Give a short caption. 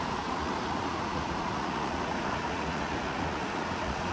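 Steady rush of a shallow, rocky mountain river flowing over stones.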